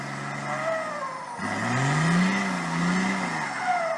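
Nissan Patrol GQ 4x4's engine pulling steadily, then revving up about one and a half seconds in, dipping and revving again before falling off, as it climbs a muddy slope. A higher whine rises and falls over the engine note.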